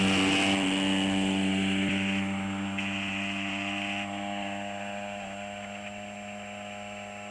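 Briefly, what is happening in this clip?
Radio-controlled Extra 300 model plane's engine running at high throttle through takeoff and climb-out, one steady pitch that fades slowly as the plane flies away.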